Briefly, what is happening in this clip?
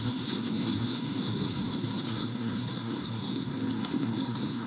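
Salmon fillet frying in hot oil in a pan.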